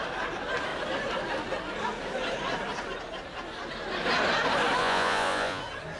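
Studio audience laughing, with a second swell of laughter about four seconds in that fades near the end.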